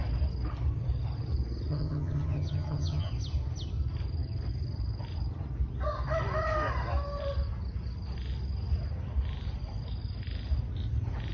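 A rooster crowing once, one call of about a second and a half starting about six seconds in, over a steady low rumble.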